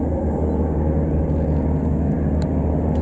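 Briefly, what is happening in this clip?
Piston engines of vintage biplanes droning overhead during a display.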